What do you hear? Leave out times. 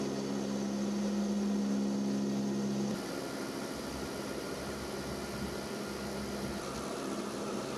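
Steady drone of a propeller airliner's engines heard from inside the cabin.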